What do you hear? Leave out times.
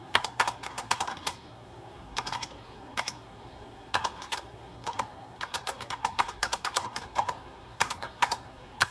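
Typing on the Tandy TRS-80 Model 102's built-in full-travel keyboard.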